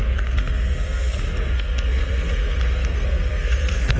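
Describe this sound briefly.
Wind rushing over the microphone of a handlebar-mounted camera on a road bike at speed, over a constant rumble of tyres on asphalt; the wind noise swells and eases in waves.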